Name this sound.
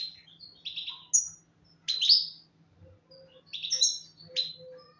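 songbird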